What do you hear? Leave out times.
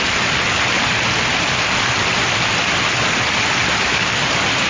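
Steady rain, an even hiss.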